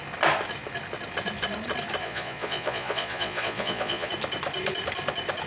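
Wire balloon whisk beating thick tempura batter in a glass bowl: a fast, even run of light clicks and scrapes as the wires hit the glass, with one sharper knock about half a second in.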